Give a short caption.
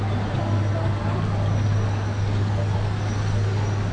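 Tour boat's motor running with a steady low hum as the boat cruises along the river.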